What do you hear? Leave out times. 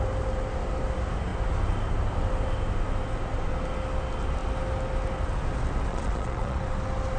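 An engine running steadily: a constant hum over a low rumble.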